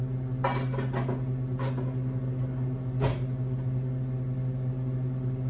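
A steady low electrical hum, with a few light clicks and knocks from a lidded pan being handled on a gas stovetop; the sharpest knock comes about three seconds in.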